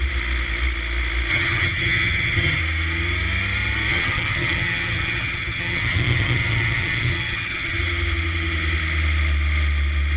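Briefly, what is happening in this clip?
Racing motorcycle engines idling close on board.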